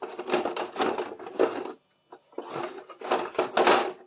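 Clattering and scraping of a Hilti TE2 cordless rotary hammer being handled in its hard plastic carrying case, in two long bouts.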